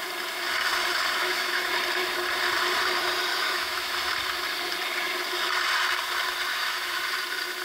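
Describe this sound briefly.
Skis sliding and scraping over packed, groomed snow on a downhill run, a hiss that rises and falls in loudness through the run.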